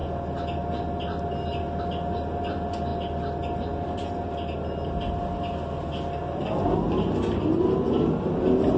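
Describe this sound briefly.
The inside of a New Flyer XN40 city bus under way: the drone of its Cummins Westport L9N natural-gas engine and Allison B400R transmission.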